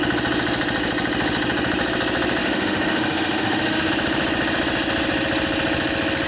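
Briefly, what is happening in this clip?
Crawley 75 small horticultural tractor's engine running steadily as it pulls a plough through the ground, with a fast, even firing beat.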